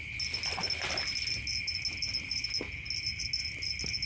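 Night insect chorus: a steady high drone of crickets, joined about half a second in by another insect's rapid, higher-pitched pulsing chirps. A couple of soft knocks sound underneath.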